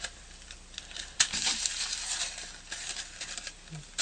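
Small clear plastic zip bags of diamond-painting drills crinkling and rustling as they are handled and shifted on a table, with a few sharp clicks, the clearest about one and a half seconds in.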